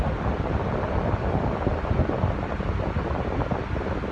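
Electric fan running steadily, a low rushing noise from its air blowing across the phone's microphone.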